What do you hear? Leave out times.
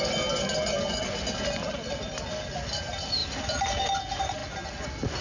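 Many bells worn by a moving flock of sheep, clinking and ringing without a break as the animals walk, their tones overlapping.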